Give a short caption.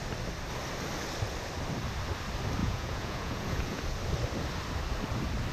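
Water rushing and churning around a round raft sliding fast down an enclosed water-slide tube, with heavy wind and water noise on the waterproof camera's microphone.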